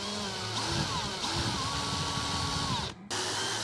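Power drill with a long 1/8-inch bit drilling down through a plastic case, its motor pitch rising and falling as the bit bites. It stops briefly about three seconds in, then starts again.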